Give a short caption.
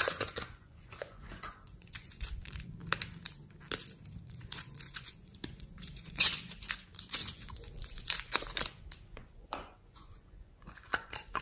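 Beads and sprinkles rattling as they are shaken and poured out of small plastic bottles and boxes onto slime, with clicks and crinkles from the plastic containers being handled. It comes in irregular bursts.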